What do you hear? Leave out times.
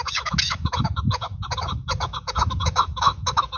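Chukar partridge calling.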